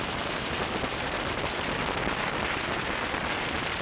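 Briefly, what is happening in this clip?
Car tyres spinning on the tarmac in a long smoky burnout, heard close to the wheel: a steady, dense rushing noise with crackling.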